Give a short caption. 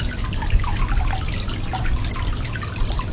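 Water pouring from a spout into a koi pond, splashing and trickling with many small drips and bubbles, over a steady low rumble.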